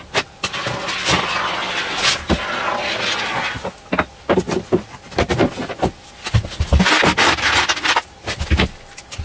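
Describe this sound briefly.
Hands-on work at a van's sheet-metal wall: many sharp knocks, clicks and scrapes of boards being handled and pressed into place.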